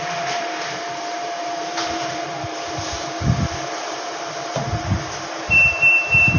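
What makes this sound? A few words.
washing machine buzzer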